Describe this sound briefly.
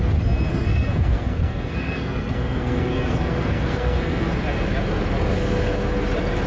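Outdoor ambience on an airport apron: a steady low rumble of wind and distant machinery with indistinct voices of people walking and talking.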